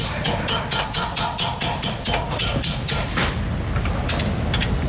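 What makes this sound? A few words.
ratchet wrench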